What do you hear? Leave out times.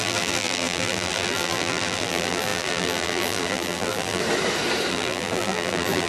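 Passenger train passing close by.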